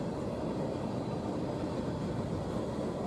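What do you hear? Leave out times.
Freight train of covered hopper cars rolling past, a steady loud noise of steel wheels on the rails.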